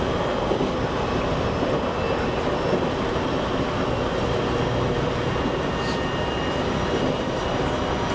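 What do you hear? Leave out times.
JR East E721-500 series electric train, with Mitsubishi IGBT-VVVF traction equipment, running at speed, heard from inside the car: a steady rumble of wheels on rail with a faint high whine and a few light clicks.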